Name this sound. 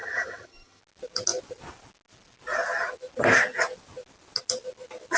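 clicks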